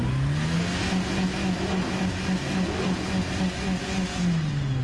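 Lifted Jeep Wrangler TJ's engine revving up within the first second and held high under load as it drives up a muddy slope, the note pulsing about three to four times a second, then dropping back near the end.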